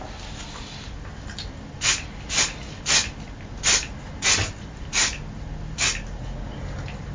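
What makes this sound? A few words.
spray can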